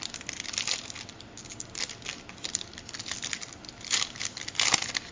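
Foil wrapper of a 2021 Panini Prizm basketball trading-card pack being torn open and crinkled by hand, a run of small crackles with louder rips about three and a half and four and a half seconds in.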